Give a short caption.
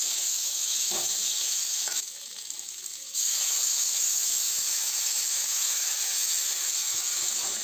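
Potato and spiny gourd curry with spices frying in oil in a pan, sizzling as it is stirred.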